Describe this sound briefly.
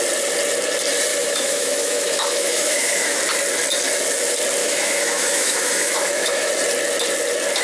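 A commercial wok stove keeps up a steady hum while a metal ladle scrapes and clicks against the wok as vegetables are stir-fried.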